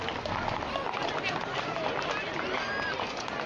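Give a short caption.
Many horses' hooves clopping on a brick-paved street at a walk, irregular overlapping clicks, under a crowd's steady chatter.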